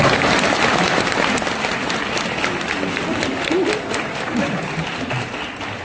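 Theatre audience applauding, loud at first and dying away steadily.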